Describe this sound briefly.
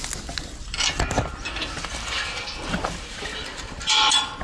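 Footsteps and a galvanised metal kissing gate being pushed and swung through.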